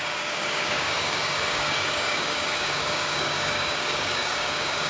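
Anycubic Kobra 3 3D printer running with a steady whir during its auto-level routine, around the nozzle-wiping stage.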